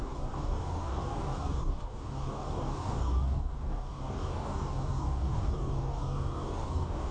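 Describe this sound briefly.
A 2000 Sea Ray 340 cabin cruiser's engines running steadily under way through rough water, with wind and water rushing over the boat.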